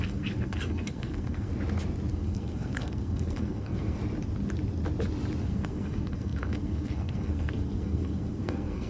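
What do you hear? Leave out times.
Bobcat kittens suckling from feeding bottles.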